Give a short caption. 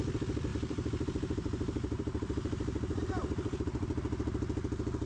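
Off-road vehicle engine running at steady high revs, a dense, even pulsing drone.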